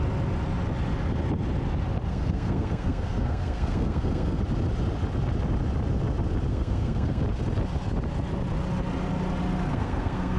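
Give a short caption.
168cc 6.5 HP single-cylinder four-stroke petrol engine of a homemade cargo tractor running steadily while the tractor drives along.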